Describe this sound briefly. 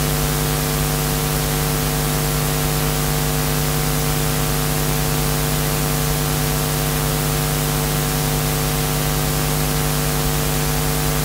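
Steady electrical mains hum with a layer of hiss.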